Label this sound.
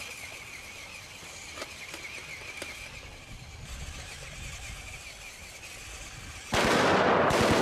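machine gun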